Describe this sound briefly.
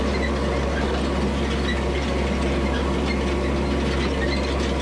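Yanmar tractor's diesel engine running steadily, with the rattle and light clicking of an antique side-delivery hay rake turning hay into windrows behind it.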